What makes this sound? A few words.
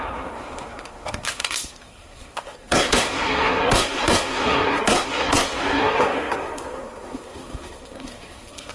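rifle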